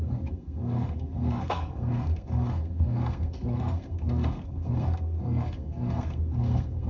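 Fishing rod blank turning in a rod-wrapping jig as thread is wound over a guide foot: a quiet, even mechanical ticking about twice a second over a low hum.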